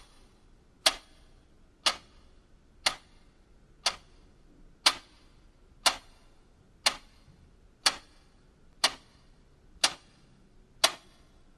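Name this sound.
clock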